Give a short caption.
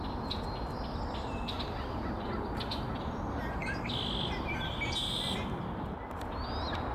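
Female bald eagle calling the male in to mate: a few brief, high-pitched calls spread out.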